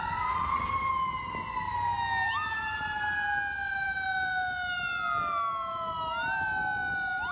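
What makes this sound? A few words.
siren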